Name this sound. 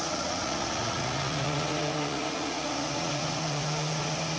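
lawn mower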